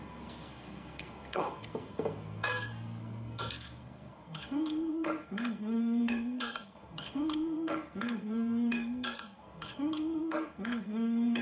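Metal spoon stirring crumbled tofu in a stainless steel mixing bowl, with frequent sharp clinks of the spoon against the bowl. From about halfway, a low two-note tune repeats three times.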